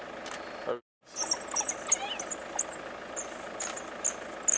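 African wild dogs giving high-pitched twittering and squeaking calls in short bursts, over the steady hum of an idling vehicle engine. The sound cuts out briefly about a second in.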